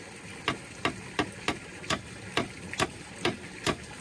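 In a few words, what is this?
tool strikes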